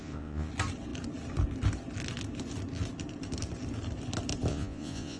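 Black pencil scratching over sketchbook paper in short, irregular strokes as lines are drawn, a few strokes louder than the rest, over a low steady hum.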